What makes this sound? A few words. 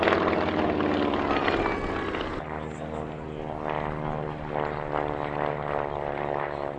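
aircraft engine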